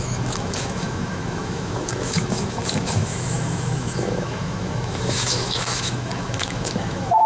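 A phone starts ringing about seven seconds in, a loud, steady two-tone ring. Before it there are only faint clicks and small rustles over a low hum.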